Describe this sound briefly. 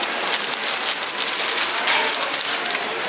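Clear plastic bag crinkling under rubber-gloved hands as sheets of crispy rice crust (nurungji) are packed into it: a dense, steady crackle.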